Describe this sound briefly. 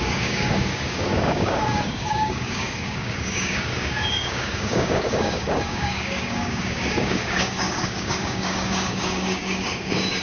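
A freight train of coal cars rolling past close by: a steady rumble of steel wheels on rail, with sharp clacks as wheels cross joints and brief thin squeals from the wheels.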